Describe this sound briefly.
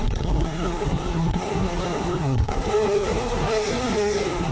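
A small multicopter's electric motors and propellers whining steadily in flight, the pitch wobbling up and down as the motors hold it against strong wind, with wind rumbling on the onboard camera's microphone.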